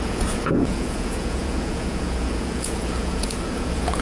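Small hand-work noises from pushing a small screwdriver into the melted end of a braided polypropylene rope: a short dull thump under a second in, then a few faint light clicks near the end, over a steady low hum.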